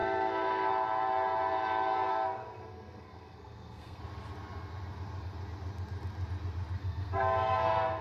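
Locomotive air horn sounding a long blast of about two and a half seconds, then a short blast near the end, as the train approaches. Between the blasts a low rumble from the oncoming train grows steadily louder.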